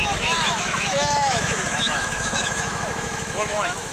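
Distant voices of players and spectators calling out across an open soccer field, in short rising-and-falling shouts, over a steady low rumble.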